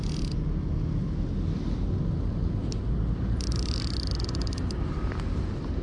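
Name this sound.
fishing reel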